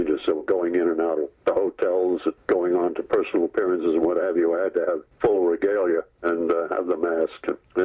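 Speech only: a man talking over a telephone line, the voice thin and narrow.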